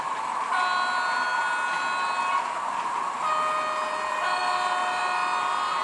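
Sound-equipped model of a CC 65505 diesel locomotive running with a steady engine hum from its onboard speaker. It sounds its horn twice: a held blast about half a second in, then a second blast from about three and a half seconds in that steps up in pitch partway through, like a two-tone horn.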